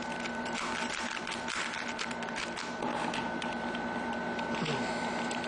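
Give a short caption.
Plastic 3x3 Rubik's cube being turned fast by hand in a speedsolve: rapid clicking of layer turns in quick bursts with short pauses, over a steady electrical hum.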